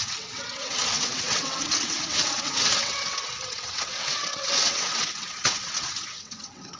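A rushing, hissing noise with a couple of sharp clicks, easing off about two-thirds of the way through, with faint voices underneath.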